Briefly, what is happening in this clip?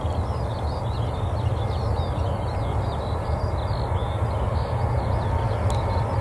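Jet airliner engines rumbling, growing slowly louder.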